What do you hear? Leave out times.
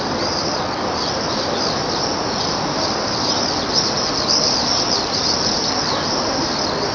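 A flock of swifts screaming: many short, high calls overlapping in a continuous chorus.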